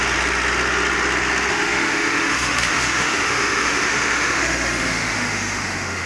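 Digitrac PP51i tractor's three-cylinder diesel engine running steadily under heavy load while pulling a three-bottom mouldboard plough. The engine's pitch sinks from about four and a half seconds in as it labours against the plough, and it gets a little quieter toward the end.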